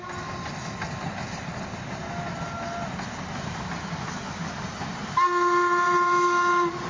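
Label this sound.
steam locomotive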